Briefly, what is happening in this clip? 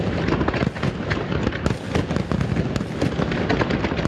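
Fireworks display.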